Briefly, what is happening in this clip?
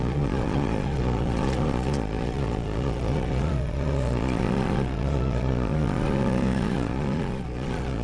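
Loncin XWolf 300 ATV engine running under way, its revs rising and falling again and again as the throttle is worked.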